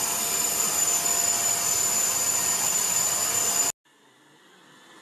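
Vacuum cleaner running with its nozzle on a cat's fur: a steady rush of air with a high, even motor whine. It cuts off abruptly about three and a half seconds in, leaving a faint sound that slowly grows louder.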